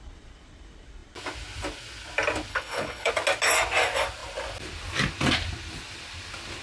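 Tea glass and metal serving tray clinking and rattling against each other and the teapot, a run of short clinks that starts about one and a half seconds in, is busiest about halfway through, and thins out to a few last taps.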